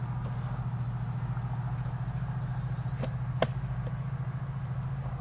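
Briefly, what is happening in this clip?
A steady, loud low mechanical hum with a fast pulse, like a running motor, throughout.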